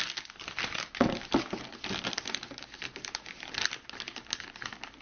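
Anti-static shielding bag around a motherboard crinkling and crackling as it is handled and its tape picked at, with two louder knocks a little over a second in.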